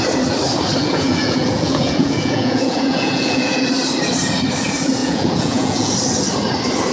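Double-stack container freight train rolling past: a steady rumble and clatter of wheels on rail, with a thin, high wheel squeal around the middle.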